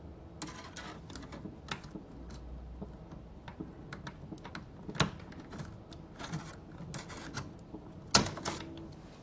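Light plastic clicks and taps of a small screwdriver prying a pinch roller out of a Philips DCC cassette tape mechanism, the roller's snap-fit clicking free. The clicks are scattered and faint, with a sharper one a little past halfway and the loudest near the end.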